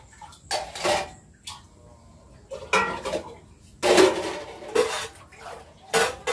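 Stainless steel kitchen vessels (a pot, its plate lid and a small tumbler) clinking and knocking together as they are handled, in a string of separate clatters with brief metallic ringing.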